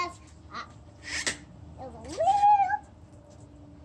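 A young child's voice: one wordless call about two seconds in that rises and then holds high, with a short breathy hiss a little before it.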